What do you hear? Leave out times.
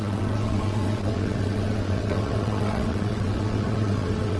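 Electric bakery dough machinery running with a steady low hum.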